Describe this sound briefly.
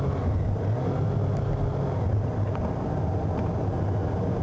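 A car engine and road noise heard from inside the cabin, sped up about two and a quarter times.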